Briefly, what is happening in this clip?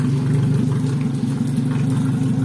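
Yamaha outboard motor idling steadily out of the water on a flush hose, its cowling off so the powerhead is exposed.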